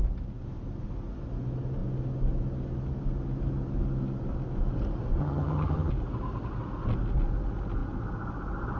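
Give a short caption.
Car road and engine noise heard from inside the cabin.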